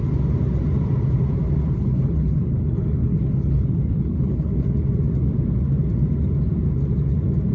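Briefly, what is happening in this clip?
Airbus A330-300 cabin noise at takeoff thrust from a seat over the wing: a loud, steady, deep engine rumble through liftoff and initial climb.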